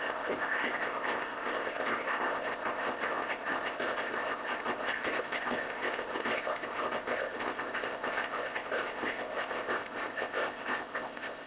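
Bosch Logixx WAS32461GB front-loading washing machine in its rinse phase: the drum turns and the wet laundry tumbles and sloshes in the rinse water as a dense, steady patter of splashes and soft knocks. It dies away near the end as the drum stops.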